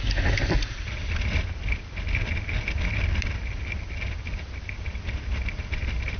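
Wind buffeting the microphone in a ragged low rumble, with one sharp click a little past halfway.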